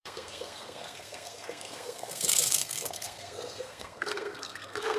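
Pieces of coconut-shell charcoal dropped and poured into a plastic barrel filter onto a mesh net, a brief rustling, clattering rush about two and a half seconds in over faint background.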